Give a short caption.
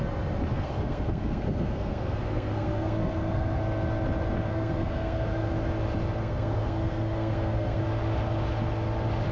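Italika D125 mini scooter's 125cc engine running steadily under way.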